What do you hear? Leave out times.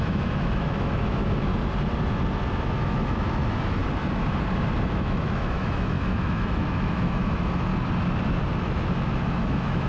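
2023 Ducati Streetfighter V2's 955 cc L-twin engine running at a steady cruising speed while riding, over a steady rush of wind and road noise.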